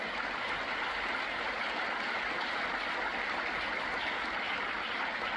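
Audience applauding, a steady, dense clapping.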